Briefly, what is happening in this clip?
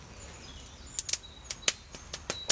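Wood campfire crackling, with irregular sharp pops and snaps of burning sticks, a few of them loud.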